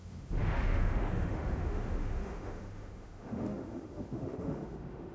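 A thunderclap breaks about half a second in and rumbles away slowly, with a second, weaker roll of thunder near four seconds, over steady rainfall.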